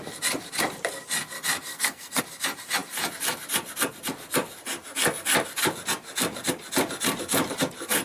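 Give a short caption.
Steel hand tool shaving a wooden handle blank: repeated scraping strokes on the wood.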